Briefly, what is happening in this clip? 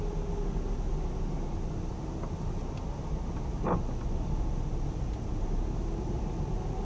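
A car driving slowly, heard from inside the cabin: a steady low rumble of engine and tyres.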